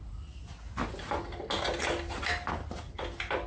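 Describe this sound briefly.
Irregular metal clinks and scrapes of bolts being started by hand into an air-conditioning compressor's mounting.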